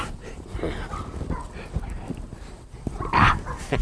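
A puppy making short, scattered sounds, the loudest about three and a half seconds in.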